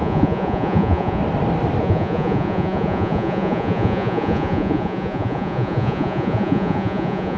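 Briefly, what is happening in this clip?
Steady aircraft noise on an airport apron beside a parked Embraer 175 jet.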